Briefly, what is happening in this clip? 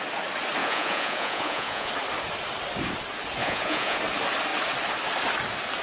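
Sea waves washing in and splashing against shoreline rocks.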